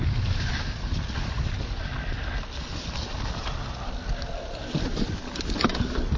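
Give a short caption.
Wind buffeting the camera microphone while a Specialized Epic Comp full-suspension mountain bike rides a forest dirt trail. Under it runs a steady low tyre-and-trail rumble, with frequent knocks and rattles as the bike goes over bumps.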